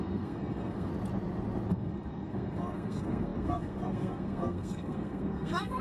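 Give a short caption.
Road and engine noise of a moving car heard from inside the cabin: a steady low drone with a constant hum.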